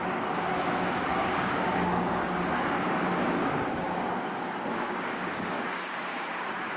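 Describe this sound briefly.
Norfolk Southern intermodal train passing close by, led by GE C44-9W and ES44DC diesel locomotives.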